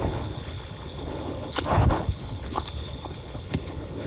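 Steady high trilling of a night-insect chorus, with a few soft footsteps on leaf-littered ground; the loudest step comes about two seconds in.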